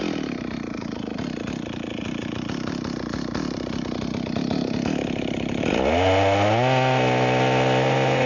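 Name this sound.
chainsaw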